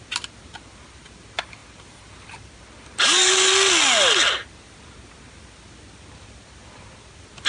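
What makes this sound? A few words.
pencil sharpener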